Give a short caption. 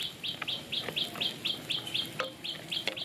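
Wooden spatula stirring peanuts in oil in a wok, with scattered clicks of nuts and spatula against the pan and a light sizzle.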